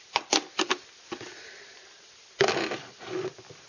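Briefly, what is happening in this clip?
Handling noise from a plastic Lego model being picked up and moved about by hand: a run of sharp clicks and knocks.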